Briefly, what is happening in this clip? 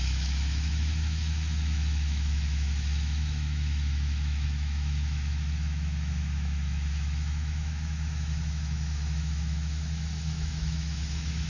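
Diesel engines of John Deere 8000-series tractors running steadily while pushing and packing corn silage, a low, even engine drone.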